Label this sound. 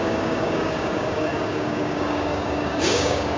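freight train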